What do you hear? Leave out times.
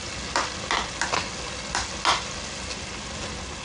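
Onion, garlic and berbere frying in a pot with a soft sizzle, with scattered sharp clicks and taps as tomato paste is added.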